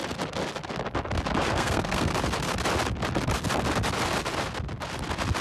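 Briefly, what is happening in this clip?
Strong wind buffeting the camera's microphone in a snowstorm, a loud rough rush with gusts throughout, with the engines of a towing 4x4 and the van it is pulling running underneath.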